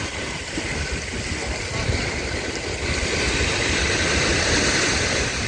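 Small waves lapping and washing at a sandy shore, a steady wash of water with a low, uneven wind rumble on the microphone.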